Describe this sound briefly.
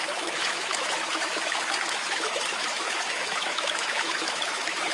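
Babbling brook: water flowing over stones in a steady rush.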